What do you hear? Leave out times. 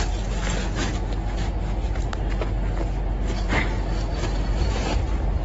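A spade being driven into garden soil and lifting out earth, heard as a few faint scrapes and crunches at irregular intervals over a low steady rumble.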